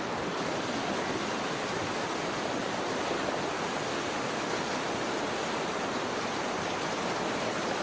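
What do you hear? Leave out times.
River rapids rushing around a whitewater kayak.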